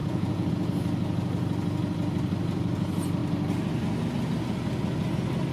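An engine idling steadily, a low even hum with no change in speed.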